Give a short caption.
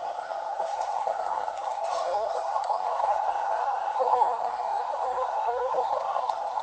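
Morse code (CW) from a distant New Zealand amateur station heard on a shortwave receiver: a weak tone keyed in dots and dashes under band hiss.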